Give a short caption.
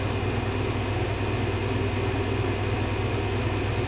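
Steady low hum with a faint even hiss: constant background room noise, with no distinct sounds over it.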